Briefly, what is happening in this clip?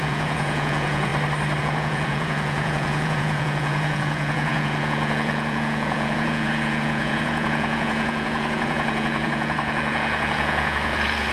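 Bell 47 G2 helicopters hovering.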